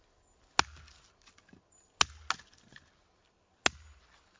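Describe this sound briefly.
An axe chopping a green wood branch resting on a tree stump.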